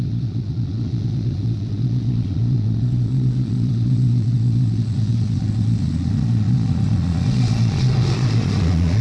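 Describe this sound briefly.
Diesel locomotive hauling a passenger train, its engine drone growing steadily louder as it approaches.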